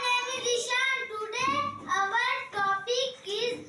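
Young children singing a rhythmic chant, syllable after syllable, many of them sliding upward in pitch.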